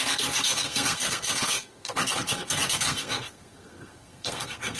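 A red plastic scratcher rubbing the latex coating off a lottery scratch card in quick back-and-forth strokes. The strokes come in short spells with brief pauses between them.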